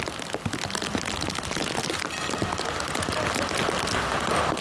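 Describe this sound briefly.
Rain falling, with many sharp, irregular raindrop ticks hitting a hard surface close to the microphone over a steady hiss of rain.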